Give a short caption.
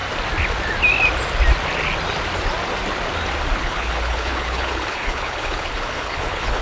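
A shallow river running over a flat rock shelf, a steady rush of water, with low rumbling wind buffets on the microphone. A few short bird chirps come and go above it.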